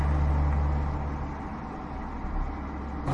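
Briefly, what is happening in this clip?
2019 Mercedes-Benz GLE SUV driving by with a steady engine hum over tyre and road noise.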